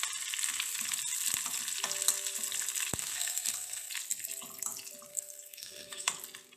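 Curry leaves, dried red chillies and sliced shallots sizzling in hot coconut oil for a tempering, stirred with a metal spoon. The sizzle dies down near the end.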